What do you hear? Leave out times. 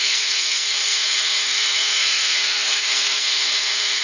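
Belt grinder running steadily: a constant high belt hiss over a steady motor hum, with no work pressed against the belt.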